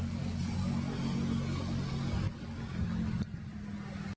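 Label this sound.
engine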